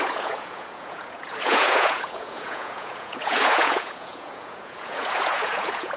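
Small waves washing on a sandy shore in four gentle swells, about one every two seconds.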